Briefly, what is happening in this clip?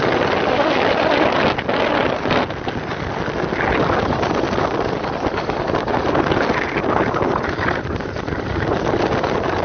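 Wind buffeting the phone's microphone.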